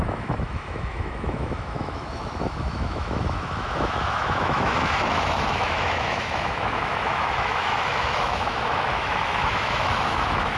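Tyre and engine noise from a line of police cruisers and cars passing close by on the highway. It swells from about three and a half seconds in as the lead vehicles reach the camera, with wind buffeting the microphone.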